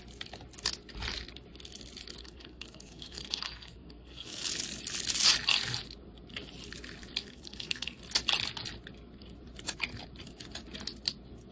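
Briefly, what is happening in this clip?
A flat blade shaving, scoring and cutting through hard, dried bars of soap in a series of irregular scraping, crunchy strokes, with small cubes and crumbs breaking off. Some strokes are louder than others.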